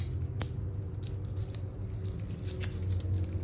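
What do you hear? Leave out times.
Metal clicks and light rattling of a Seiko 5 Sports SRPD65K1's stainless steel bracelet and triple-fold clasp being handled, with several sharp clicks as the clasp is worked open and shut. A low steady hum runs underneath.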